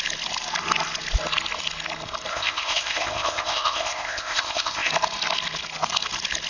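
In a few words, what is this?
running water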